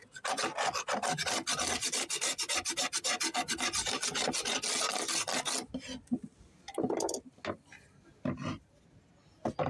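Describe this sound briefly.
Flat pink shalestone slabs scraped across one another.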